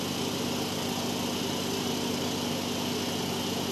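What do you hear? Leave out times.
Preheating burner of a thermite rail-welding kit burning steadily with a hiss at the rail joint, over the steady drone of a small engine.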